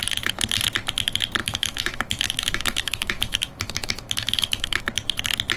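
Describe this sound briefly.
Steady touch-typing on an AL.BOK mechanical keyboard with lubed Mauve linear switches, an aluminium full plate and GMK keycaps: a dense stream of keystroke clacks.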